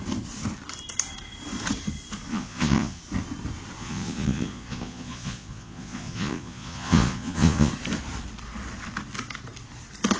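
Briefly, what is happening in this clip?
Hands opening a cardboard shipping box: packing tape tearing and the cardboard flaps and packing rustling and scraping in irregular bursts, with a few sharp knocks.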